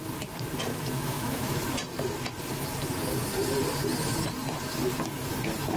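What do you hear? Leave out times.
Parboiled peanuts with sliced chillies frying in hot oil, sizzling steadily. A wooden spatula stirs them, and the nuts scrape and click against the pan many times.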